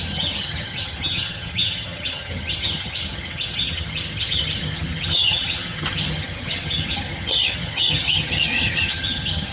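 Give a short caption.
Small birds chirping over and over, with several sharp knocks scattered through.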